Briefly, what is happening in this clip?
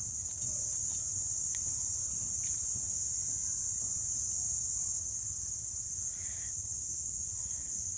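Steady high-pitched chorus of insects, with faint scattered ticks and a low steady rumble underneath.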